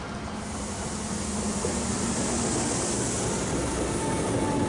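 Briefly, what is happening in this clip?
A freight train of loaded double-deck car-transporter wagons passing at speed, its wheels running over the rails in a steady rumble and clatter.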